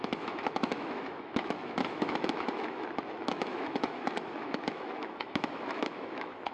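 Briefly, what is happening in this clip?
Fireworks display: aerial shells bursting one after another, a dense, continuous run of bangs and crackles with no break.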